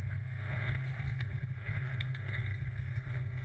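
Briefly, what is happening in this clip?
Rally car engine running hard under load, heard from inside the cabin.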